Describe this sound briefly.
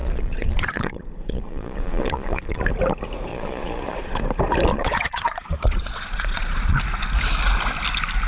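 Sea water splashing and gurgling against the side of a small boat in choppy water.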